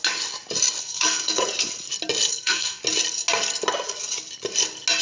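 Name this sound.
stirring spoon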